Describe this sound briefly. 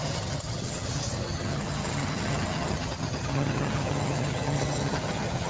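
Norfolk Southern double-stack intermodal freight train rolling steadily past, its steel wheels running over the rail joints. Short high-pitched wheel squeals come and go throughout.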